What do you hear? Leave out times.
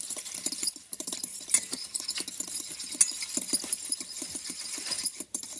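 Metal fork scraping and clinking against the bottom of a stainless steel bowl in quick repeated strokes, stirring borax into water.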